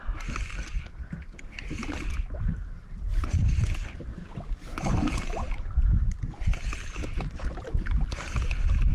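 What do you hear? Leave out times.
Small fishing boat at sea.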